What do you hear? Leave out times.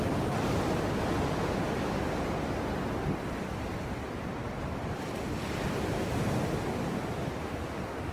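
Sea surf breaking and washing up a sandy beach.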